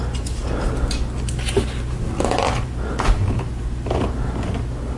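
Plastic Lego bricks clicking and rattling as a small built model is handled in the hands, with a quick run of louder clicks about halfway through, over a steady low hum.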